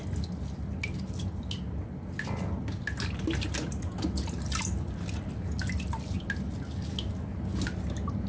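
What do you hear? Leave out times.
Hands washing cabbage leaves and a tomato in a plastic bowl of water in a stainless steel sink: water dripping and sloshing with many small splashes and wet leaves being rubbed.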